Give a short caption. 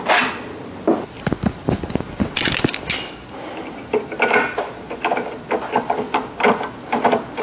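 Metal knocks and clicks as a large thread tap is handled and seated in an aluminium pipe clamped in a bench vise.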